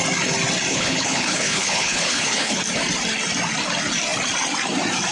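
Stream water rushing and splashing steadily over rocks in a small white-water cascade.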